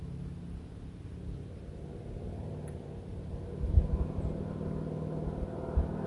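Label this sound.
engine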